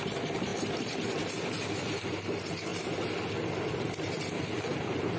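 Belt-driven metal meat grinder running steadily. It pushes out the last of the ground ring chips, then turns over with an empty hopper.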